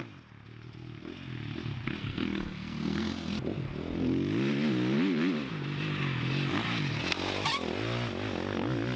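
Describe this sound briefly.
Motocross dirt bike engine revving hard and easing off over and over as it is ridden around the track, its pitch rising and falling, with a few brief drops where the throttle shuts.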